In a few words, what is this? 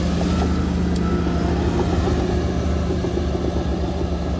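bulldozer engine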